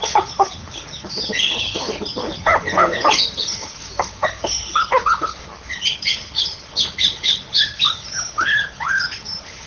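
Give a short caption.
A litter of young puppies nursing from their mother.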